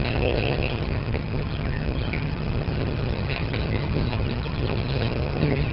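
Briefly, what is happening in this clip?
A sheet of paper rustling and crinkling as it is folded and creased by hand into a paper airplane, in scattered soft crackles over a steady background hiss.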